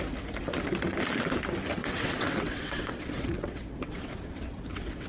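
Packaging rustling and crinkling: tissue paper and a plastic snack bag being handled and nosed. There is a sharp tick about one and a half seconds in, and it goes quieter over the second half.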